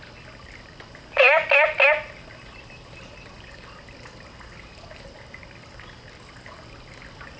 Frogs chirping, at the Hostel
Zoom H2n MS+XY